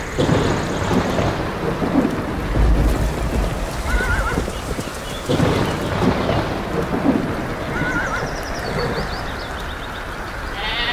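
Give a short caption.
Steady heavy rain with a few low rumbles of thunder, and birds chirping now and then over it.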